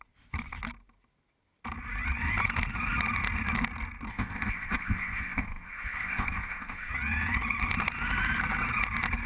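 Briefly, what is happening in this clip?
Remote-controlled toy car's electric motor and gears whining, the pitch rising and falling as it speeds up and slows, over rumbling wheel noise.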